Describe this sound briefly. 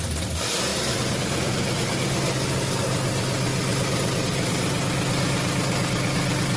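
Freshly installed Chevrolet V8 with a four-barrel carburettor, running loud and raw through open headers with no exhaust fitted.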